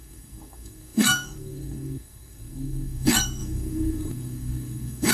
Some metal "shing" sounds, great for picking up swords or large knives. Created with a large, sharp chef's knife and a wooden cutting board. Recorded at close range in a relatively anechoic closet.
sword, sharpen, ring, steel, shing, sheath, draw, scrape, knife